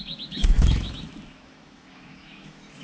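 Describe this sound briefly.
Crested finchbills chirping and chattering, many short calls overlapping from several birds. A few loud thumps of wing flaps are heard as birds flutter close to the microphone.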